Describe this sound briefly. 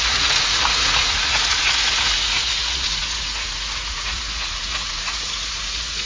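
Shovelnose shark steak sizzling in olive oil on a foil-lined pan.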